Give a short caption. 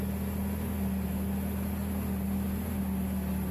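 Homemade tractor's Golf 3 1.9 TDI diesel engine running steadily under load while pulling a three-furrow plough through the soil.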